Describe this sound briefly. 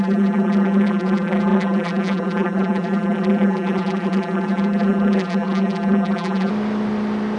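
Tug's diesel engines running steadily.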